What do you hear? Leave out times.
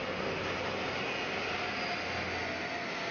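Freight train passing close by at speed.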